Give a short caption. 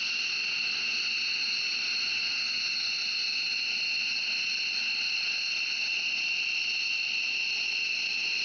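F-15J Eagle's twin F100 turbofan engines running on the ground at a steady setting: a loud, high-pitched jet whine that holds one pitch over a rush of exhaust noise.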